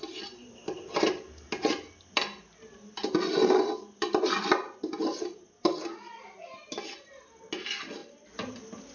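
Metal spoon scraping and clanking against a metal basin and an aluminium cooking pot as washed rice is scraped out of the basin into the pot. The sound is a series of uneven scrapes and knocks, with a longer scrape near the middle.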